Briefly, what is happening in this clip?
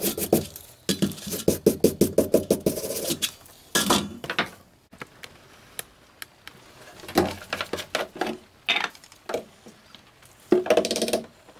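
A wire brush scrubbing rust off a steel hatchet head on a metal tray, in rapid back-and-forth scraping strokes.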